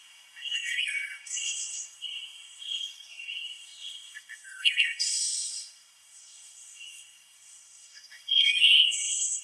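Small songbirds chirping and twittering: short high-pitched calls in several bursts, loudest about half a second in, about four and a half seconds in and near the end.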